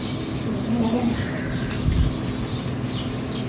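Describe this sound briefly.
Small birds chirping over a steady low hum.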